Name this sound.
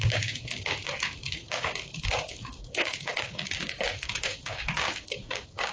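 wood fire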